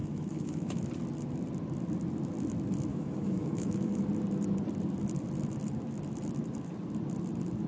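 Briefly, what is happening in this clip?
Inside a moving car: steady engine drone and tyre rumble from driving on a country road.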